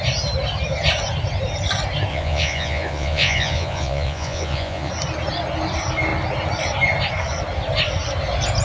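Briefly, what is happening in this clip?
Several small birds chirping and tweeting.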